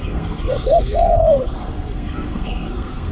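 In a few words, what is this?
dove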